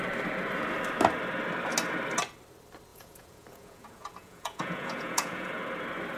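Shortwave receiver static hissing from the Kenwood TS-440S speaker in AM mode. The static cuts out about two and a half seconds in and comes back about two seconds later, as the antenna is switched over to the active mini whip, with several sharp clicks along the way.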